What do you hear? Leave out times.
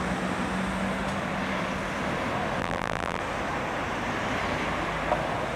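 Steady noise of road traffic.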